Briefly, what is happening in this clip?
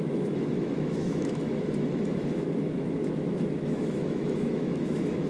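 Boeing 737 airliner taxiing on the ground, heard from inside the cabin: a steady low drone of the jet engines at idle and the cabin's air noise.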